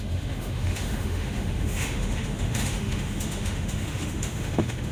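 Wire shopping cart rolling over a hard store floor: a steady low rumble from the wheels with the basket rattling, and a sharp click near the end.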